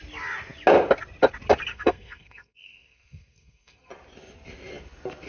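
Knife chopping country chicken on a wooden chopping block: four sharp chops in quick succession between about a half and two seconds in. After a brief near-silence come faint handling sounds.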